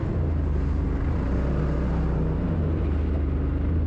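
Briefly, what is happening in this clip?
Yamaha snowmobile engine running under way, its pitch rising and falling with the throttle.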